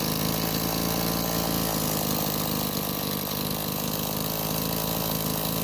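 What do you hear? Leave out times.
Weed Eater 609 string trimmer's two-stroke engine running at a fast, steady speed that rises slightly.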